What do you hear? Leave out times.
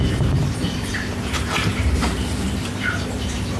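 H0-scale model trains running on a layout.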